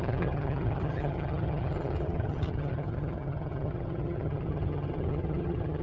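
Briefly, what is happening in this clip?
UTB Universal 650 tractor's diesel engine running steadily, heard from inside the cab.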